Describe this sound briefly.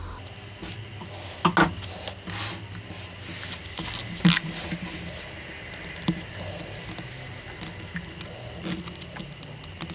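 Small handling sounds at a watchmaker's bench: light clicks and rustles of small tools and parts being picked up and worked by hand.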